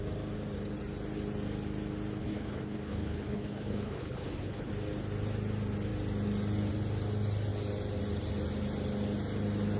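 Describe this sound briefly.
Craftsman gas walk-behind lawn mower engine running steadily while cutting grass, growing louder as it comes closer.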